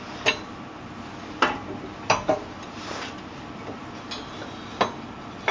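Metal parts clinking and knocking together as they are handled and set in place, about eight sharp, irregularly spaced hits with the loudest near the end.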